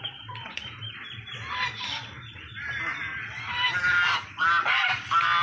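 Domestic ducks quacking among a feeding flock of hens, with soft calls at first and three loud, nasal calls in the second half.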